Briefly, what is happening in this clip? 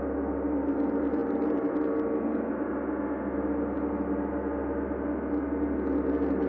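Large tam-tam gong played continuously with soft mallets.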